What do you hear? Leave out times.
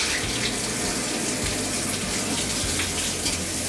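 Shower running: a steady, loud hiss of water spraying and splashing into a bathtub.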